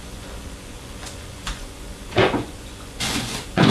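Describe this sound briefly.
Kitchen utensils and dishes handled on a countertop during food prep: irregular clinks, knocks and short clatters, with a faint steady hum underneath.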